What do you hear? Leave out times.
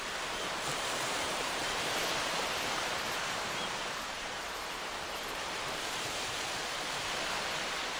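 Ocean waves breaking on a shore.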